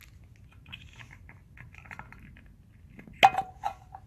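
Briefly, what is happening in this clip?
Plastic cap of a Liqui Moly injector-cleaner can being twisted and pried off by hand: a series of sharp plastic clicks and cracks.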